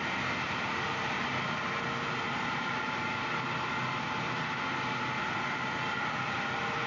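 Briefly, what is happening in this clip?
Siphon-feed air spray gun hissing steadily as it sprays paint, over the constant drone of spray-booth machinery.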